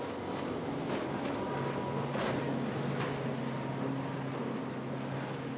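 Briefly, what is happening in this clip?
Single Yamaha 200 outboard on a Bennington pontoon boat running at speed, a steady engine drone. The pontoons splash through the chop, with wind noise.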